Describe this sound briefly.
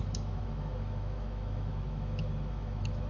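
About seven sharp computer mouse and keyboard clicks, some in quick pairs, over a steady low electrical hum.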